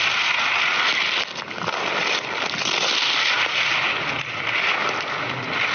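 Giant slalom skis scraping and carving on the hard-packed race slope: a steady scraping noise that dips briefly about a second in.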